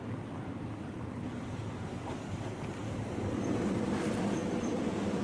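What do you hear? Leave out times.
Ohmi Railway 800-series (809F) two-car electric train approaching and running past, its wheels clacking over the rail joints.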